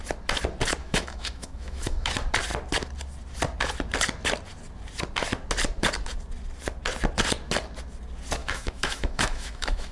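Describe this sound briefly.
A deck of tarot cards shuffled by hand over and over, quick runs of card flicks and taps that come and go, over a faint steady low hum.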